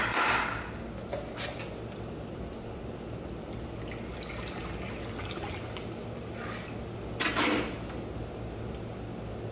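A steel trowel knocks twice, sharply, against a concrete floor at the start. Liquid primer then trickles from a plastic gallon jug onto a mound of floor-patch powder, and a louder double knock follows near the end.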